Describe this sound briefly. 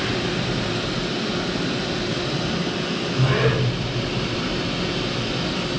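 Doosan DNM 5700 CNC vertical machining center running: a steady machine hum.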